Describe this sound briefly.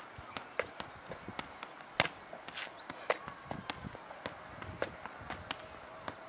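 A football being juggled and struck with the feet during 'around the world' freestyle tricks.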